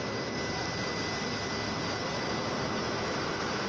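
Steady hiss of compressed natural gas being dispensed at a CNG filling station, with a faint steady high whine.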